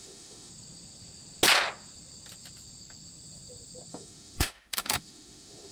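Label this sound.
rifle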